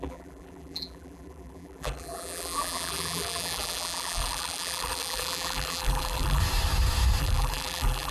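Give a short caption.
Knocks, clicks and low thumps of tools and materials being handled.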